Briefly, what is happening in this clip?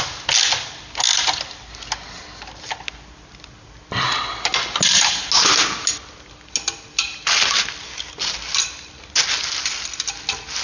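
Hand tools on a motorcycle's exhaust fittings: a ratchet wrench clicking in bursts as bolts and the 12 mm header nuts are worked.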